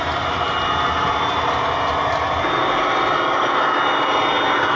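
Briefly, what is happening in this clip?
Sound decoder in a Heljan Falcon model locomotive playing its diesel engine sound, modelled on the Maybach engine, through two megabass speakers.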